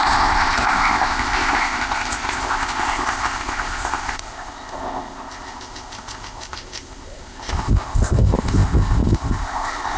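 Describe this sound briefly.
Mercedes-Benz W124 coupés running at low speed along a gravel lane, with engine rumble and tyre noise.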